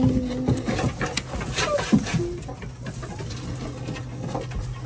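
A flock of laying hens moving about in a wooden coop on a wood-shavings floor. Many small scattered scratching and pecking clicks mix with a few short, soft clucks, and a drawn-out low call fades out in the first second.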